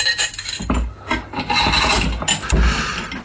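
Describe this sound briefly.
Metal parts of a drill stand being handled and fitted together: scraping and rubbing as the lever and its long screw are put in place.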